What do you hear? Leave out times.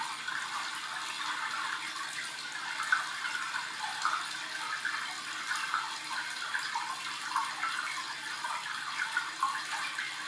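Steady running, bubbling water with a crackling rush and a faint steady hum underneath.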